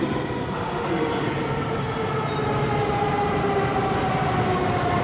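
N700S Kamome shinkansen train running into a station platform. A steady rushing noise grows slowly louder, with a whine that slowly falls in pitch as the train slows.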